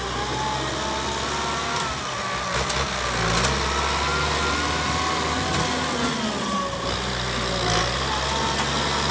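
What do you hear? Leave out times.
Kubota M9540 tractor's diesel engine working as its front blade pushes soil.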